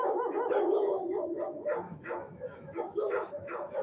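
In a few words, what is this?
dogs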